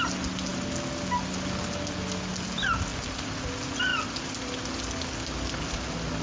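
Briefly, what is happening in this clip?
Steady spray of water showering a perched eagle.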